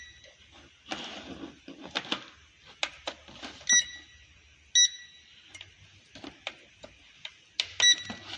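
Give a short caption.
Hard plastic toy-drone parts and packaging being handled, with irregular clicking and rustling.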